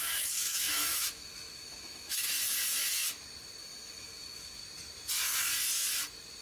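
A steel pinion gear is pressed against a small abrasive disc spun by a bench motor, giving three grinding passes of about a second each, with the motor's steady whine between them. The rebuilt pinion's teeth are being ground back to shape.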